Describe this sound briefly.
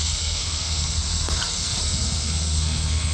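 Steady insect chorus over a low steady hum.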